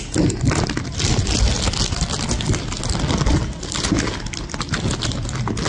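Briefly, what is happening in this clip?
Clear plastic gift wrapping being crinkled and torn open by hand.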